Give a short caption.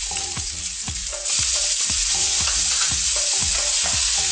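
Garlic and onion frying in hot oil in a pan while being stirred with a wooden spatula.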